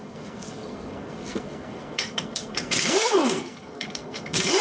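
Handheld pneumatic tool, likely an air ratchet, run in two short bursts on the nuts of the feeder frame: each time its air motor whines up, with a loud hiss of exhaust air, and winds back down. The second burst holds its speed briefly before winding down. A few sharp metallic clicks come just before the first burst.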